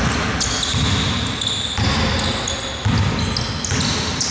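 Basketball dribbled on a hardwood gym floor: a steady series of bounces.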